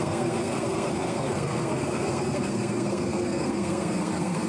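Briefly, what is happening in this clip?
Keisei Skyliner airport express train running: a steady rumble and rush with a constant hum.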